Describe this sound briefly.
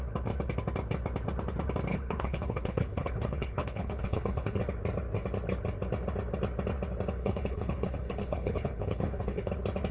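1996 Mercury two-stroke outboard idling steadily with its cowling off; no clear miss is heard.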